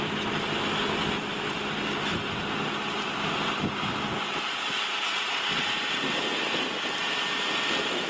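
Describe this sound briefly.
Massey Ferguson 3070 tractor's diesel engine running steadily under the load of pulling a three-furrow Kverneland plough through sod.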